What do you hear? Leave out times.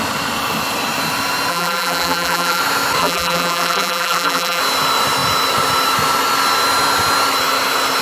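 Cordless drill running at steady speed, spinning a homemade blade attachment inside a saucepan to chop dried moss: an even motor whine over a noisy hiss.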